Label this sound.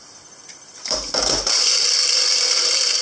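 blender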